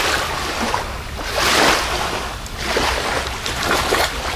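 Small lake waves lapping at the shore, a soft wash that swells and falls back every second or two.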